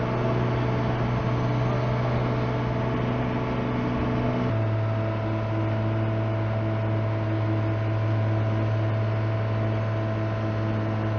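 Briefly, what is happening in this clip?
Engines of slipform curb machines running steadily as they extrude concrete curb, a constant mechanical drone with a pitched hum.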